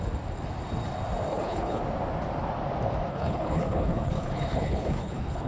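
Steady low rumble of traffic crossing the concrete bridge deck overhead, heard from underneath, mixed with wind and water noise.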